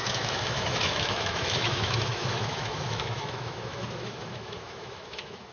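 Enclosed electric-assist recumbent trike rolling away across asphalt: a low rumble of tyres and drivetrain with a few light clicks, fading out over the last couple of seconds.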